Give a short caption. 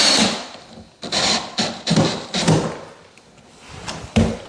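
Cordless drill driving a screw to fasten a kitchen cabinet.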